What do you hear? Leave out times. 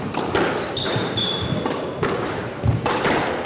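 Squash rally.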